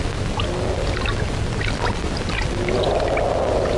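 Steady hiss with scattered faint clicks and crackles from an old film soundtrack, with a faint low hum rising about two and a half seconds in.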